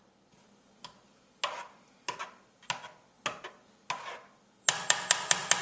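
A spoon knocking against a pot while meat sauce is stirred, single knocks about every half second, then a quick regular run of about five taps a second near the end.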